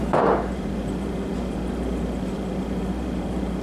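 A single sharp knock of a seasoning shaker set down on the countertop, with a brief ring, followed by quiet kitchen room tone with a faint steady hum.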